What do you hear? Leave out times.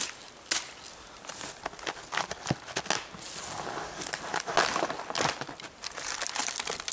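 Hatchet chopping into a fallen birch log.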